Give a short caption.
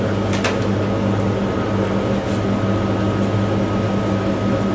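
Steady low electrical hum with a thin high tone and hiss, unchanging throughout.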